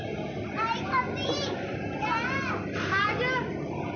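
Children's high-pitched voices calling and squealing several times over a steady background din of children at play.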